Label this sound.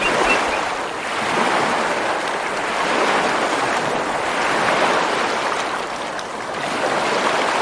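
ocean waves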